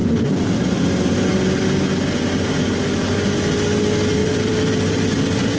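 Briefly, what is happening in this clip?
Cabin sound of a Subaru WRX STi's turbocharged flat-four engine pulling on the road.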